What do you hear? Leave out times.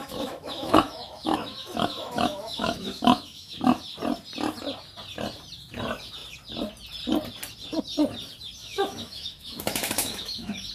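A brood of chicks peeping constantly in rapid, high chirps.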